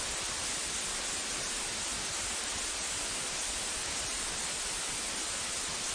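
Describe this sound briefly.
Steady static hiss, even and unchanging, strongest in the high treble, with no other sound over it.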